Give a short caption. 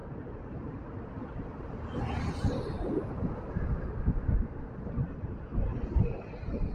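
Street traffic heard from a moving bicycle, with gusty wind buffeting the microphone.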